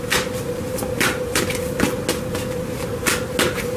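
Tarot deck being shuffled by hand: a run of irregular short card clicks, with a faint steady hum beneath.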